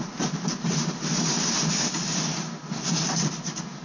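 A knock at the start, then rustling and handling of clothing and box contents as a black denim jacket is dug out of a cardboard box, loudest in the middle and again near the end.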